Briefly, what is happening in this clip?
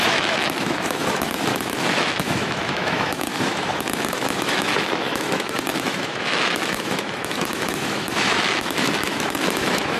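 Fireworks display: aerial shells bursting overhead in a dense, continuous barrage of bangs and crackles.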